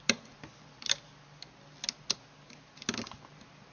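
A few sharp, scattered clicks of a loom hook tapping and catching on the clear plastic pins of a rubber-band loom as bands are hooked over them, roughly one a second.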